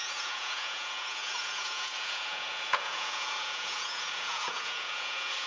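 Electric screw-type cold-press oil expeller running steadily as it presses oilseed through its screw, with a single sharp click about two and a half seconds in.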